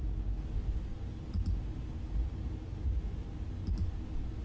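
Computer mouse clicking: one click, then two quick double clicks about two seconds apart, heard over a low steady rumble.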